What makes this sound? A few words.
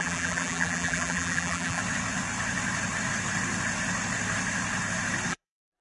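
car driving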